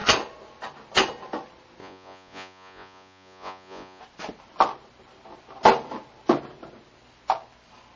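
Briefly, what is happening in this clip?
Irregular clicks and knocks as the parts of a spring-loaded pendulum-and-lever machine are handled, with no steady rhythm.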